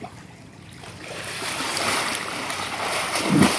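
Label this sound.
splashing water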